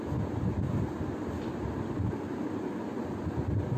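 Steady, low rumbling background noise with soft, irregular low thumps.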